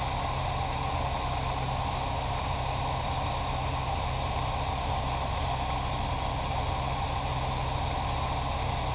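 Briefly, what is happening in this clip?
Cessna 172SP's four-cylinder Lycoming engine and propeller droning steadily in cruise flight, heard inside the cabin. The pitch and level hold constant with no change in power.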